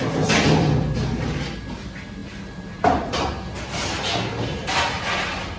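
Stainless steel hotel pans and lids scraping and clanking against each other and the steel counter as they are handled and stacked, in three bouts, the sharpest about two and a half seconds in.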